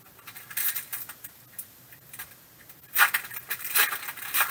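A foil trading-card pack wrapper crinkling as it is handled and torn open by hand, in crisp rustling bouts, a short one about a second in and a longer, louder one from about three seconds in.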